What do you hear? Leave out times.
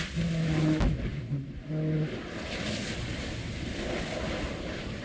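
Morpheus lander's liquid-oxygen/methane rocket engine firing with a loud, steady roar.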